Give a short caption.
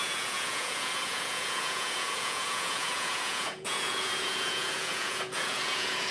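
Power drill boring through the steel tube of the front bumper reinforcement bar to make bolt holes for the mounting brackets.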